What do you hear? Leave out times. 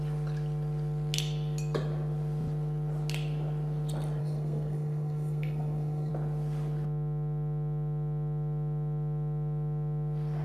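Steady electrical hum, one low tone with a ladder of overtones.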